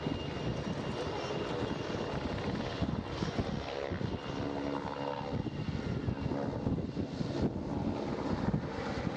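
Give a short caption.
PZL W-3A Sokol helicopter in flight: the rapid chopping of its main rotor over a steady high whine from its twin turboshaft engines.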